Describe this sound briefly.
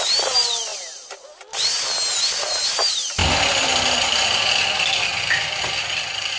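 Angle grinder with a cut-off disc cutting into an old tapered roller bearing clamped in a steel vise.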